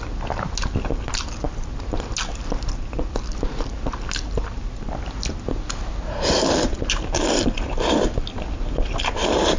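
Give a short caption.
Close-miked eating of noodles in broth: steady small chewing and lip clicks.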